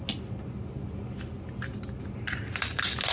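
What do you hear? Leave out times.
Album packaging being opened by hand.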